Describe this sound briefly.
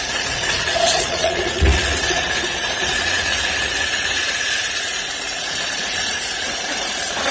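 Electric drill motor starting up and running steadily with a thin steady whine, driving a small centrifugal pump that pumps water.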